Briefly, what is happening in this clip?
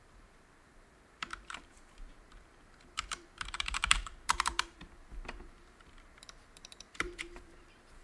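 Typing on a computer keyboard: scattered keystrokes.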